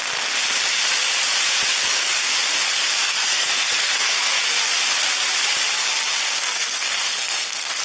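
Ground firework wheel's fountains burning with a steady, loud hiss, with a few scattered pops; the hiss eases slightly near the end.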